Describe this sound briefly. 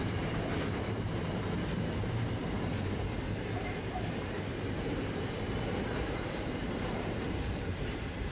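Container wagons of a long freight train rolling past close by: a steady rumble and clatter of wheels on the rails.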